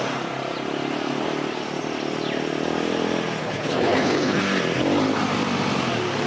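A motor vehicle engine running steadily, louder from about three and a half seconds in.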